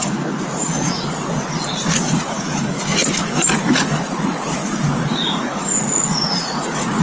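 Small garden birds giving short high chirps and a few falling whistled notes, with several sharp clicks, the loudest just before the middle. A low, steady rumble of distant traffic runs underneath.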